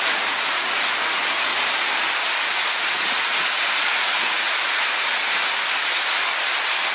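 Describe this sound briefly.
Steady rain falling, an even hiss with no separate drops or thunder standing out.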